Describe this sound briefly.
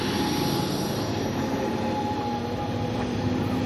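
A passenger train running close by, with a continuous rumble of wheels on rail.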